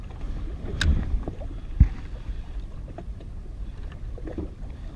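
Wind rumbling on the microphone and choppy water around a drifting jet ski, with a sharp click about a second in and a heavy low thump a second later.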